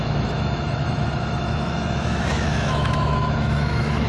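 Arrma Vendetta 3S BLX RC car's brushless motor whining as the car drives back in, its pitch rising and falling about halfway through, over a steady low rumble.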